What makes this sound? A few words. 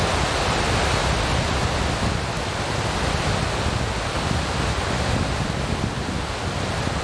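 rushing noise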